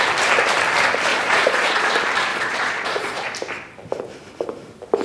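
Audience applause that fades out about three and a half seconds in, followed by a few sharp footsteps of high-heeled shoes on a wooden stage.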